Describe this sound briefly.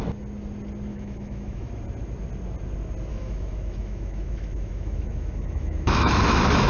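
Scania S500 truck driving at road speed: steady engine, tyre and wind noise.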